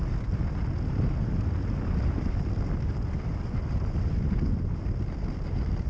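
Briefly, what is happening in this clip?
Wind buffeting a skier's camera microphone at speed, a steady low rumble, mixed with the skis running over groomed snow.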